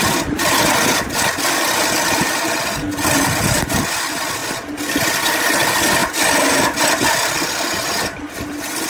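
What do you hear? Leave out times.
Burt wood lathe spinning a large wooden cylinder while a hand-held turning tool cuts its surface: a steady scraping hiss over the lathe's running tone.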